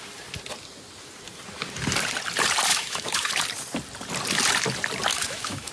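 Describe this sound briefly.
Handling noises at a canvas-covered cedar-and-maple canoe.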